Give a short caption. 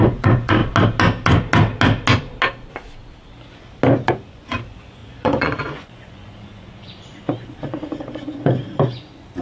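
Hardwood parts and hand tools knocking on a workbench.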